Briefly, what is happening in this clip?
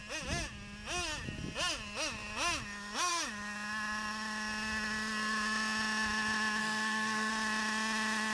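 Traxxas Revo 3.3 nitro RC truck's TRX 3.3 two-stroke glow engine revved in a series of short throttle blips.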